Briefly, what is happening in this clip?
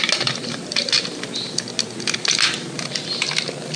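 Small plastic clicks and knocks as an AA battery is fitted into a TrackMaster toy engine's chassis.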